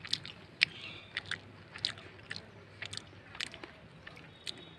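A cooked quail egg being peeled and eaten: the shell crackling under the fingers, then chewing. It comes through as a run of small, irregular sharp clicks.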